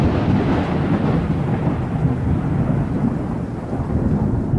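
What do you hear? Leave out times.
Thunder.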